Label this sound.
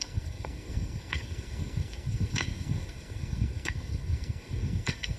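knocking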